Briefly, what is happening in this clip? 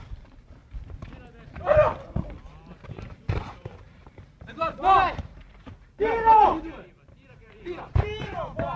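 Players shouting and calling to each other during an outdoor football game, with a few sharp thuds of the ball being kicked.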